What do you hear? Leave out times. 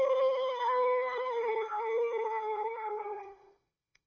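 Young pit bull howling.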